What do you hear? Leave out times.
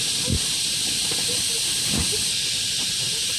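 Steady high-pitched insect drone in tropical forest, with short low grunts from a wild boar.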